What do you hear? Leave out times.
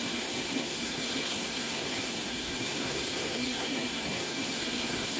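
Steady, unbroken rushing hiss of running aquarium equipment, with a faint high whine held through it.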